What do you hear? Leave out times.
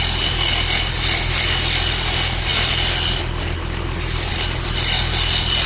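Scroll saw running with its reverse-tooth blade cutting through thin wood: a steady motor hum under the rasp of the blade in the cut.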